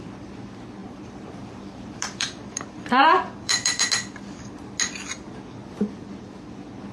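Metal spoon clinking and scraping against a bowl while scooping a thick face-pack paste: a few sharp clicks, a short rising squeak about three seconds in, then a quick run of four ringing clinks and one more near five seconds.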